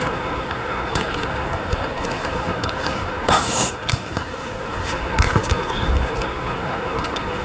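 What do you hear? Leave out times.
Small handheld stapler clicking shut on a folded paper plate's edge, several sharp separate clicks with pauses between.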